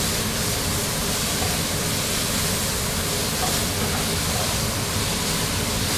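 Duck meat sizzling and steaming in a hot pan just after a little water is added: a steady hiss, with a light tap a little over halfway through.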